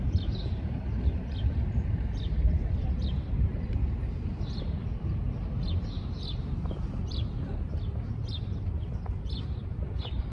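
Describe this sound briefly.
Small birds chirping, many short high notes in quick, irregular succession, over a steady low rumble.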